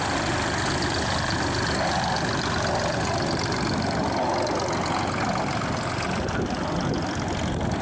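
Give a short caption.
Loud, continuous aircraft noise.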